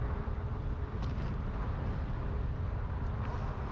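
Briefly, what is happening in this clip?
Steady wind rush on a handlebar-mounted camera's microphone, with the rolling hum of a mountain bike's knobby tyres on asphalt.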